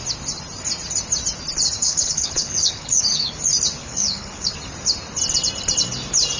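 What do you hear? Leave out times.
Caged saffron finch singing: long runs of quick, high, down-slurred notes with a few brief pauses.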